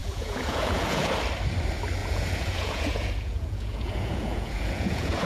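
Small waves breaking and washing up a pebble beach, then drawing back: two rushes of surf, the first swelling about half a second in and the second near the end.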